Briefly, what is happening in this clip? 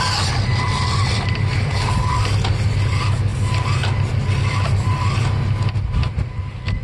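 An electric RC rock crawler's motor and drivetrain gears whining in short on-and-off runs as it is throttled over rocks.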